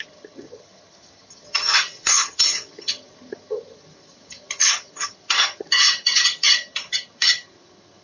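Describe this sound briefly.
A spoon scraping and tapping against a small pan, knocking the fried mustard-seed tempering out into the curry pot. The scrapes and clinks come in several quick bursts with short pauses between them.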